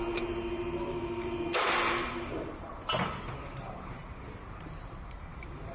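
Metal hand tools clanking against metal: a ringing clank at the start, a second, louder clank about one and a half seconds in, and a lighter click a little over a second later.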